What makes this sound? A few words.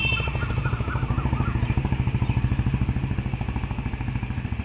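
vehicle engine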